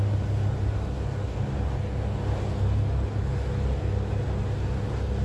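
Motorboat engine running steadily under way: a low drone with a thin steady whine above it, over the hiss of water along the hull.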